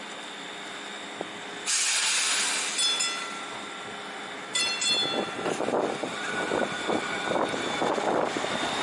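A streetcar or light-rail train. About one and a half seconds in comes a loud burst of air hiss, then two brief ringing tones. After that comes the irregular rumble and clatter of the car moving along the track, growing louder.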